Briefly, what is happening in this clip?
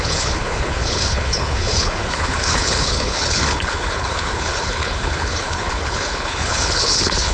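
Steady outdoor noise of wind buffeting the microphone, a deep rumble with a rushing hiss over it, mixed with running stream water.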